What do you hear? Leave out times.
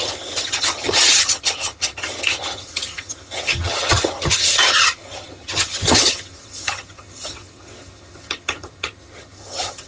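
Hands-on bicycle work on a Shimano 105 road lever and its cables. A steel inner cable slides and scrapes, and plastic and metal parts and a tool click, rub and clink in an uneven stream.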